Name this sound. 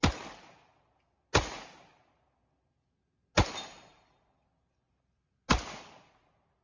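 rifle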